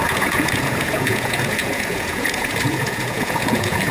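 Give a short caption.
Underwater ambience picked up by a diver's camera.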